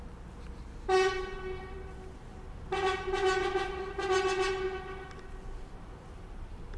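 A horn sounding one steady pitch twice: a short blast, then a longer one about two seconds later that tails off.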